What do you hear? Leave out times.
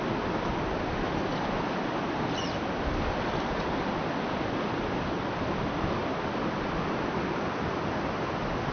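Steady rushing of a shallow mountain stream running over rocky riffles, an even continuous hiss of moving water.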